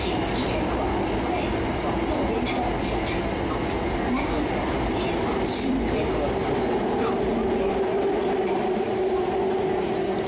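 Metro train running, heard from inside the passenger car: a steady loud rumble with a hum that grows stronger in the second half.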